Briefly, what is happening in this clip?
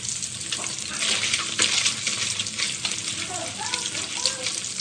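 Fish pieces deep-frying in a pan of hot oil: a steady sizzle with frequent sharp crackles.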